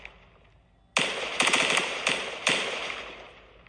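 Aerial fireworks bursting. A fading tail gives way to a near-quiet moment, then a sharp bang comes a little over a second in and four more follow over the next second and a half, the noise dying away toward the end.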